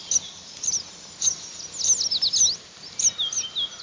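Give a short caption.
Yellow warblers at the nest.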